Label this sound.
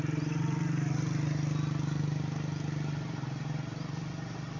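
truck engine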